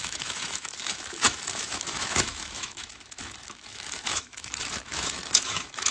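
Clear plastic bag crinkling and rustling as hands unwrap it, in irregular crackles with a few sharper, louder ones.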